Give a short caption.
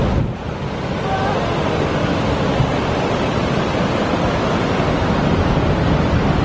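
Waterfall rushing steadily as water pours through a narrow rocky gorge.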